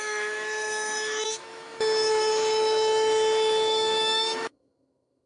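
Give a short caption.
Table-mounted router running with a steady high whine as a plywood test piece is fed along the fence past the bit.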